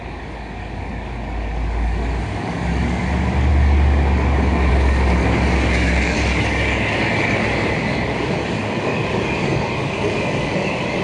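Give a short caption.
Freight train passing through a station without stopping. A low rumble and hum grow steadily as the train approaches.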